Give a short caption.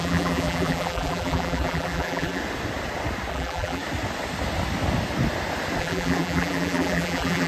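Two-to-three-foot surf breaking and washing up a sandy beach in a steady rush.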